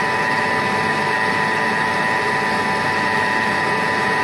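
Thermomix TM6 motor running steadily at speed 4, a constant whine over a hum, as its blade mixes coconut oil into a thick biscuit spread.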